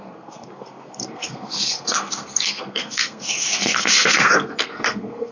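Sheets of paper being handled and flipped over, a run of crinkling and rustling with small clicks, loudest from about three to four and a half seconds in.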